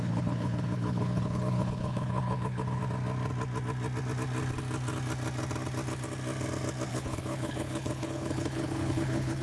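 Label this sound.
snowmobile engine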